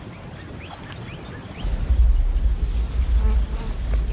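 Insects buzzing with a few short rising chirps, then a deep low rumble sets in about two seconds in and holds to the end.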